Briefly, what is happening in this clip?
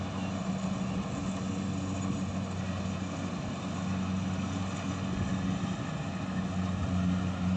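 Kubota combine harvester's diesel engine running steadily under load while it cuts and threshes rice.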